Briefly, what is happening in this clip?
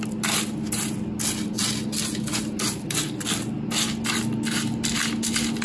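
Freshly made kettle corn being raked and broken apart on a parchment-lined sheet pan with a plastic utensil: a quick, irregular run of crisp rustling crunches, over a steady low hum.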